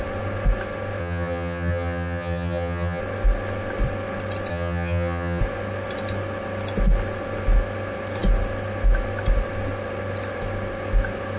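Computer mouse clicking, often in quick pairs or threes, with soft low knocks in between, over a steady background hum.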